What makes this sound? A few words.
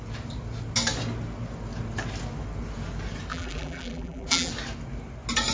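wok and spatula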